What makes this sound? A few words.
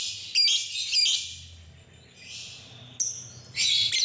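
lovebird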